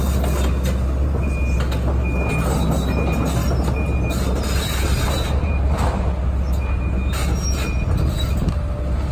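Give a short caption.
Kobelco hydraulic excavator's diesel engine running steadily while it demolishes the building, with scattered crashes and clatter of wooden and masonry debris.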